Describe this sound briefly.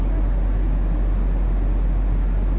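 Steady low rumble of an enclosed ship-loading conveyor belt running, with ammonium sulphate pouring down its outlet chute and dust suppression hopper into the hold.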